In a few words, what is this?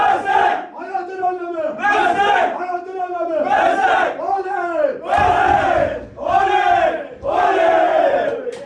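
crowd chant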